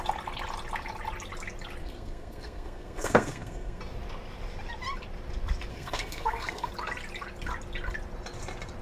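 Hands swishing raw shrimp in a stainless-steel bowl of water, with small splashes and drips and one sharp knock about three seconds in.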